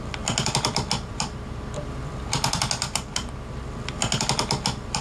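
Keysight U1231A multimeter's rotary switch being cycled by a stepper motor, clicking through its detents in quick runs of about six to eight clicks. Three runs come roughly two seconds apart, over a faint steady hum.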